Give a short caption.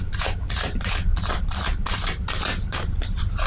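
A deck of cards being shuffled by hand.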